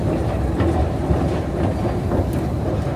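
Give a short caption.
Long subway-station escalator running, a steady mechanical rumble with a constant low hum and scattered faint clicks from the moving steps.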